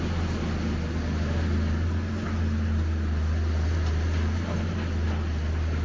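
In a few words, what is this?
excavator engine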